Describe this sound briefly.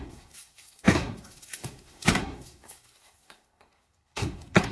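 Sledgehammer blows on a bulletproof glass door panel: heavy thuds with a glassy crackle as the glass cracks further but holds.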